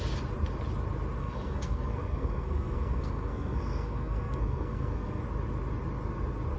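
Steady low vehicle rumble heard inside a car, with a few faint clicks.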